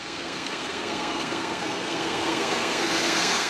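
Meinl 22-inch sea drum tipped inside its cardboard box, its beads rolling across the drumhead in a wave-like rush that builds gradually and peaks near the end.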